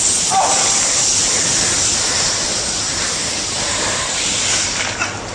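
Snow tube sliding down a snowy hill, a hissing scrape over the snow that fades as the rider slides away. A brief faint shout comes about half a second in.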